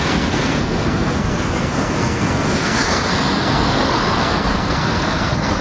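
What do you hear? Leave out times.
Surf breaking and washing up a sandy beach, with wind blowing over the microphone: a loud, steady rush with no break.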